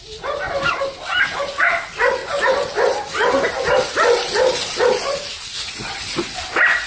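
Dogs barking over and over in a rapid run of barks, then two sharper single barks near the end. The barking is mostly the owner's house dogs barking at the puppies.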